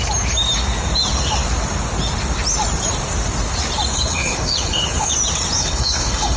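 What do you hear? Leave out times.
Small birds chirping and twittering in short high notes, over a steady low rumble.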